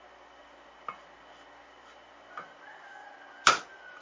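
A small hammer striking metal on a workbench: a faint light tap about a second in, another faint one later, then one sharp loud blow near the end, peening a bronze pin to fix a wooden knife handle.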